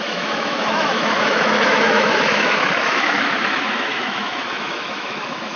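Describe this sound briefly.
A vehicle passing by on the road.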